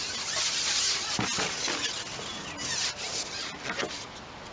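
Sections of a Middy M2 carbon fishing pole being slid back and pulled apart at a joint: a rasping rub of pole on pole, broken by a few sharp clicks, the last about four seconds in.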